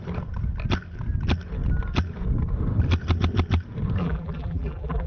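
Paintball marker shots: four single pops spaced out, then a quick string of about six, over low wind rumble on the microphone.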